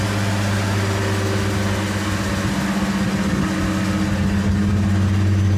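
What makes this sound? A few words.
car engine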